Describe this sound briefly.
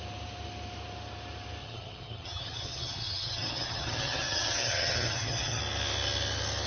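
Table saw fitted with an adjustable dado head, running steadily with a hum.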